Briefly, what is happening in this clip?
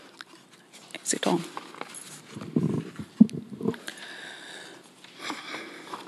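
Handling noises at a lectern microphone as a book is picked up and opened: faint rustles and soft knocks.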